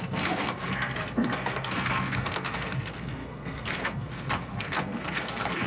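A bar spoon stirring ice in a tall glass of grapefruit ade just topped with sparkling water: many quick clicks and rattles of ice against the glass over the fizz of the soda.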